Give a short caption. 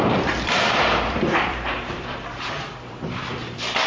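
Wooden boards knocking and clattering as they are set down on a table saw's table: several sharp knocks.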